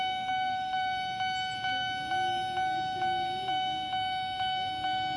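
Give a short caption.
Railway level-crossing warning bell ringing in a steady, evenly repeating rhythm. Under it.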